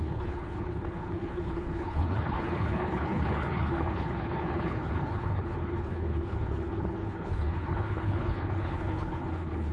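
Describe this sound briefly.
Volvo DH12D 12-litre six-cylinder turbodiesel of a Volvo B12M bus, driving through a ZF Ecomat five-speed automatic, heard from inside the passenger cabin under way. There is a steady low rumble, and the engine note rises in pitch and drops back a few times as the bus pulls and the gearbox shifts.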